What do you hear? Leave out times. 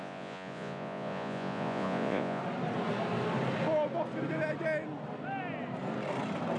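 Several banger-racing cars' engines revving hard under wheelspin, with tyres screeching, a dense mix of pitches rising and falling over each other.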